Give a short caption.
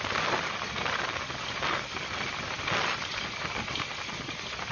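Running noise of a MEMU electric multiple-unit train heard from on board: a steady rushing, rattling noise of the carriage moving along the track, with irregular brief surges.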